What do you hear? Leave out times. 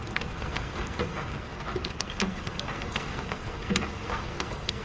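Soft rain, with single drops tapping irregularly on window glass and an empty bucket, over a steady low hum of distant city traffic.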